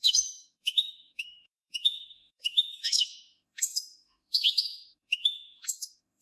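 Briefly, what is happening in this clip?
European goldfinch singing: quick runs of high, twittering chirps and trills in short phrases.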